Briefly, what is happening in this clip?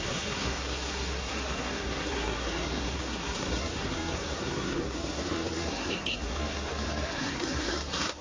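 Two-stroke motorcycles riding past one after another, their engines revving with pitch rising and falling several times.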